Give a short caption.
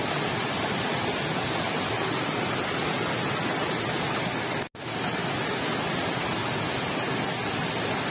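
Shallow mountain stream running over rocks: a steady hiss of rushing water.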